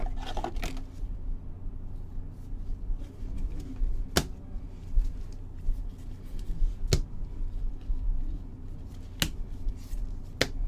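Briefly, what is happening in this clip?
Baseball card packs being torn open and their wrappers crinkled, with sharp clicks and snaps as the cards are flipped through and set down.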